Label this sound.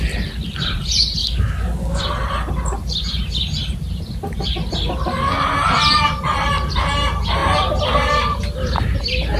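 chicken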